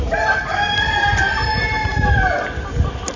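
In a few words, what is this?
chicken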